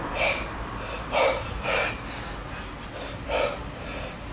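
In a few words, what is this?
breathing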